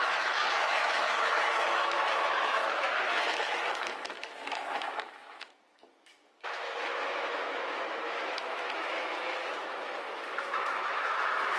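O scale model trams running on the layout's track: a steady whir of motors and wheels, with a few clicks. It fades away about halfway through into a brief near-silence, then starts again abruptly and runs on.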